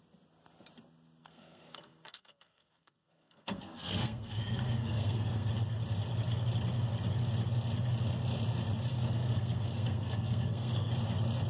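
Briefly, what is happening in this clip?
A few clicks and knocks.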